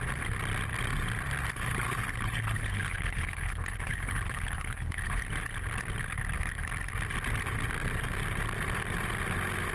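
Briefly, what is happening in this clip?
Dual-sport motorcycle engine running under way on a gravel road, its pitch rising and falling with the throttle, under a steady rushing noise of wind and tyres.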